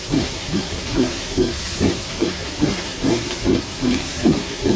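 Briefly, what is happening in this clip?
1943 Davenport-built steam locomotive working along, heard from the cab: a chuffing exhaust beat over a constant hiss of steam.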